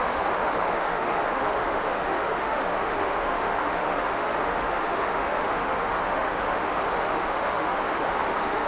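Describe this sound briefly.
Shallow mountain river running over stones, a steady rush of water.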